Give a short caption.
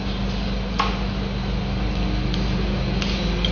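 Spoons clinking now and then against steel plates and bowls during a meal, a few light scattered clicks over a steady low hum.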